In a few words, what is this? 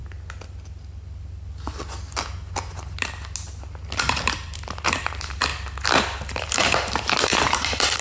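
slime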